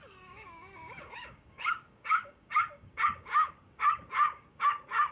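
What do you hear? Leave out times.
Small puppy yapping at a larger dog. It opens with a wavering whine.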